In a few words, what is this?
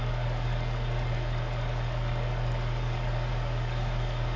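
lathe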